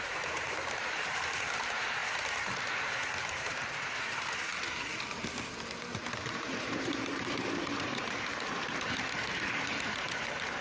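Model trains running on a layout: a steady hiss of wheels and motors on the track, with many quick clicks of wheels over rail joints that grow busier as a second train comes through in the second half.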